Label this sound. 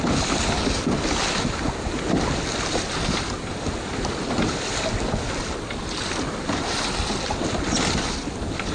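wind and water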